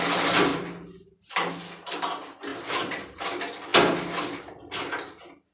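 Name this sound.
sewing machine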